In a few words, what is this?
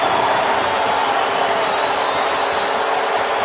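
crowd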